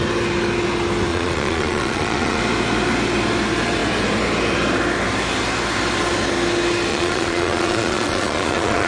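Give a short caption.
Portable flood-water pump's engine running steadily with a constant hum, water gushing from its discharge hose.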